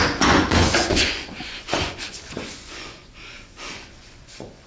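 A few loud thumps and knocks close together in the first second, then scattered faint knocks in a quiet room.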